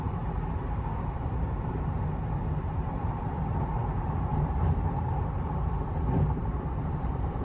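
Cabin noise inside a Chevrolet Corvette C8 at high freeway speed while easing off: a steady low drone of the V8 mixed with road and wind noise.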